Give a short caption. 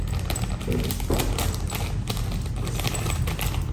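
Light, irregular clicking and rattling as a small sachet of noodle flakes is shaken and tapped empty over a plate of noodles, with heavy metal rings and bracelets clinking against each other.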